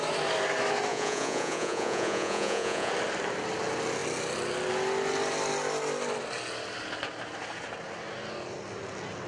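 Several dirt-track sport modified race cars racing, their engines rising and falling in pitch as they work through the turn. The sound fades about six and a half seconds in as the pack moves away.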